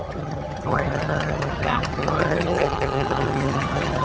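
Large crowd of spectators talking, many voices overlapping, over a steady low rumble. The chatter gets a little louder about a second in.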